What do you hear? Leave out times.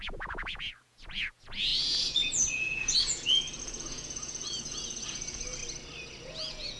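Birds chirping and twittering over a steady high-pitched insect drone.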